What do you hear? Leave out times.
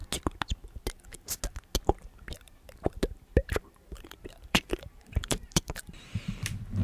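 Close-miked inaudible whispering, full of wet mouth clicks and lip smacks one after another.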